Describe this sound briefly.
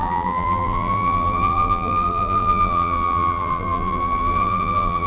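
Emergency vehicle siren wailing.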